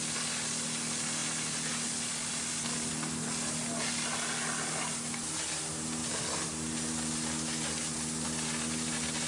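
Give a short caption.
Fire hose jets spraying water, heard as a steady hiss, with a steady low hum underneath.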